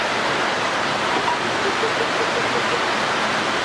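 Steady, even rushing hiss, with a faint row of short pitched notes about halfway through.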